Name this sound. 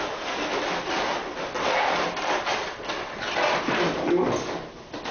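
balloons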